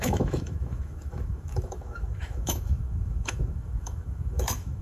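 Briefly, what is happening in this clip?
Irregular clicks, clunks and rattles of a Stihl chainsaw being handled and fitted into a wooden trailer-mounted chop-saw frame, with the saw not running.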